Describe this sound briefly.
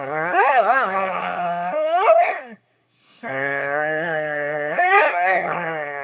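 A red Doberman howling in long, wavering moans that swoop up and down in pitch, in several drawn-out bouts with short breaks between them. It is a sulking protest at having her stuffed toy taken away.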